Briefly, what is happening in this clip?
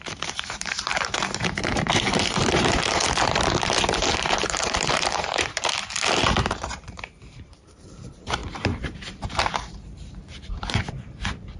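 Hands handling small plastic items: scattered clicks and rustles.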